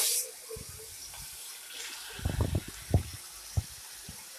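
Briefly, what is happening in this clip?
Marinated chicken poured into hot ghee in a nonstick pan.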